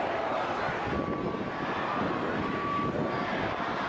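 Passing street traffic and the mixed voices of a large crowd of demonstrators, a dense steady din with faint snatches of pitched voice above it.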